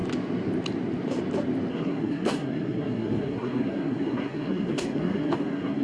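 Steady low rumble with a few scattered light clicks of tableware, the loudest about two and a half seconds in.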